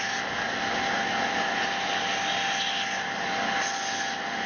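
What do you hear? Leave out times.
Belt grinder running steadily with a constant hum. A padauk-wood knife handle is pressed against the moving sanding belt again and again, each pass adding a hissing rasp.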